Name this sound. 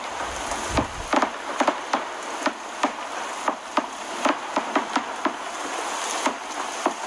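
rain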